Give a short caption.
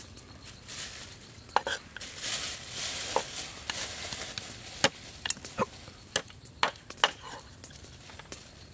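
Irregular clinks and knocks of utensils and cookware during food preparation.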